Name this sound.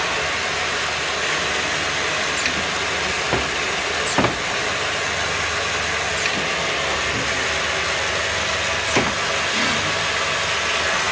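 drilling machine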